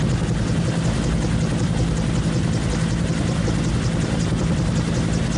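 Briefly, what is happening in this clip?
Bell UH-1 Huey helicopter in flight, heard from inside the cabin: the steady, loud noise of its turbine engine with the rapid, even beat of its two-bladed main rotor.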